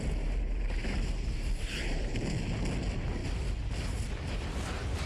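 Deep, continuous rumble of a massive fuel-and-explosives blast, with sharper bursts breaking through now and then as further fireballs go up.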